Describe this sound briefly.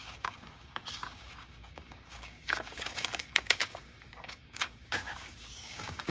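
A large layered sticker being peeled off its glossy backing sheet: irregular crackling and small ticks as the adhesive lets go, with the paper and sticker handled throughout.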